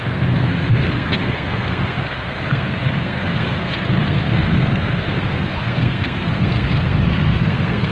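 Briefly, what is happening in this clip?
Heavy rain falling steadily.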